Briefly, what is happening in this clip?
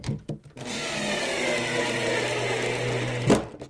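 Makita cordless drill driving screws to fix shelf brackets to a wall board: three runs of the motor, the later two louder, with its pitch falling as each screw tightens. Between the runs come knocks and clicks of the brackets, screws and tool being handled.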